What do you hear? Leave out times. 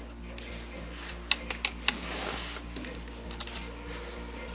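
Light clicks and taps of small hand tools and metal parts being handled while an ignition coil is bolted on and wired, in two short clusters, over a steady low hum.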